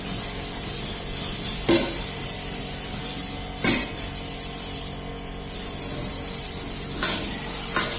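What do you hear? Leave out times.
Compressed-air paint spray gun hissing in many short bursts as paint is sprayed onto a truck's body panel, over a steady background hum.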